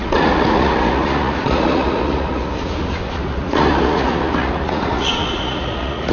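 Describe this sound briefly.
Tennis rally.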